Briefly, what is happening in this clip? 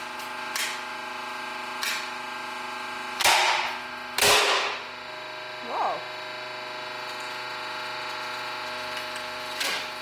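Laminated bamboo board cracking as it breaks under a hydraulic press, over the steady hum of the press. A few small cracks come first.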